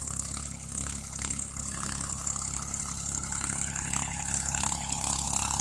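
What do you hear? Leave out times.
Compact tractor's diesel engine running steadily as it pulls a tined cultivator through the soil.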